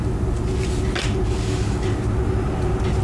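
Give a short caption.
Hockey trading cards being handled and flipped off a stack in gloved hands, quietly.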